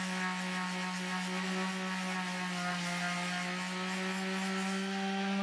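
Corded handheld grinder with a sanding pad running at steady speed against the hub of a cast motorcycle wheel, a steady motor whine with a hiss of abrasion as it grinds the surface down.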